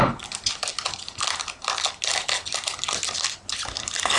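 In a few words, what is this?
card pack wrapper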